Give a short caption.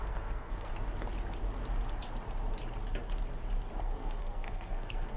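Panko-breaded pork cutlet deep-frying in the hot oil of an electric deep fryer: a steady sizzle full of small crackling pops.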